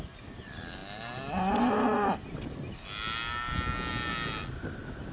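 Cattle mooing twice: a loud, deep moo about one and a half seconds in, then a longer, higher-pitched call that rises and falls.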